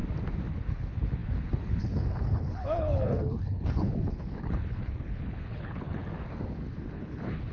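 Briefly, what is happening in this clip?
Wind rushing over the microphone while skiing downhill, with skis sliding over fresh snow.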